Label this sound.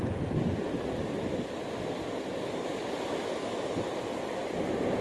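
ocean waves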